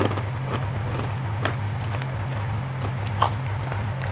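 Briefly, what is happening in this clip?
Close-up mouth sounds of chewing food.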